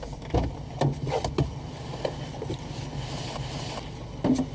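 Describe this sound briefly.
Clicks and knocks from inside a stopped car as a passenger gets out.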